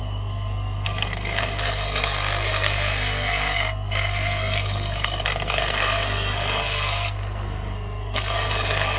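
Elu bench grinder motor running with a steady hum, and a steel bowl gouge being ground against the spinning wheel: a harsh grinding hiss comes in about a second in, drops out for about a second near eight seconds, then starts again.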